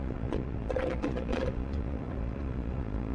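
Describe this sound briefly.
Inside a parked car's cabin.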